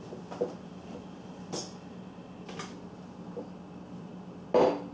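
A handful of sharp clicks and clacks of small hard parts and tools being handled and set down on a workbench, the loudest a little before the end, over a faint steady hum.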